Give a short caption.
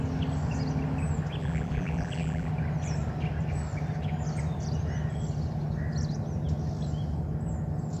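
Many birds chirping and calling, short high notes overlapping throughout, over a steady low hum.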